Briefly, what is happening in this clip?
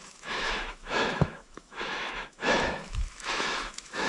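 A person breathing hard close to the microphone.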